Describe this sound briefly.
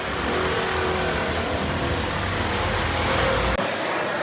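Street traffic with a vehicle engine running close by.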